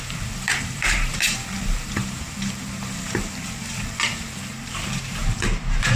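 Metal serving spoon stirring sliced potatoes and cheese in a Saladmaster stainless steel pot, with scattered clicks and scrapes of the spoon against the pot's side. A faint steady low hum runs underneath.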